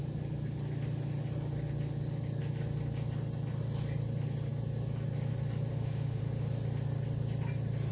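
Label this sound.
motor hum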